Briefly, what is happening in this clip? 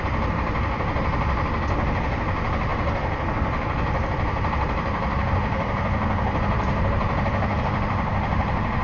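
Interior running noise of a JR Hokkaido 721 series 4000 subseries EMU motor car with Toshiba GTO inverter, travelling at speed between stations: a steady low rumble of wheels on rail and running gear.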